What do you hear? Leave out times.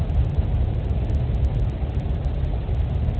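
Thunderstorm heard through a pet camera's microphone.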